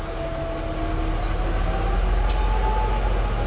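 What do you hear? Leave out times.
Class T679.1 'Sergej' diesel locomotive with its two-stroke V12 diesel engine running under load as it hauls a passenger train, a loud, deep, steady rumble.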